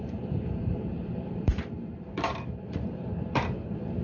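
Scissors cutting through flexible magnetic strip with one sharp snap, followed by two softer clicks about a second apart.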